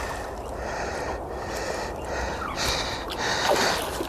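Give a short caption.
Water sloshing and splashing as a hooked carp swirls and thrashes at the surface close to the bank while being played, with a few louder splashes.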